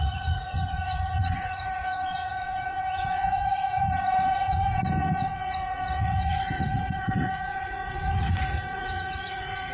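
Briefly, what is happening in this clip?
Small coreless electric motors of an RC boat whine steadily at a high pitch.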